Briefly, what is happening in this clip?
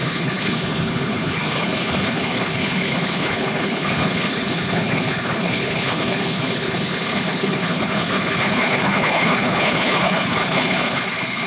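Four Pratt & Whitney TF33 (JT3D) turbofans of a Boeing 707-based VC-137C running at low power while the jet taxis.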